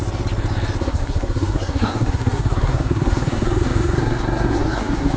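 Motorcycle engine running steadily, heard from the rider's seat, with a fine low pulsing.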